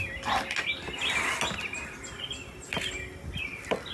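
Birds chirping faintly in the background, broken by a few sharp clicks of a knife blade against a ceramic mixing bowl as cream cheese is stirred into a chicken filling.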